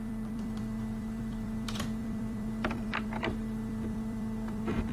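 Computer keyboard keystrokes, a few separate clicks about two and three seconds in and a quick cluster near the end, over a steady low hum.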